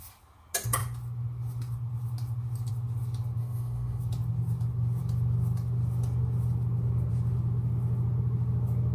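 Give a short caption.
Two soft knocks.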